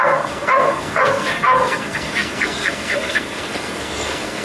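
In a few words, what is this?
dog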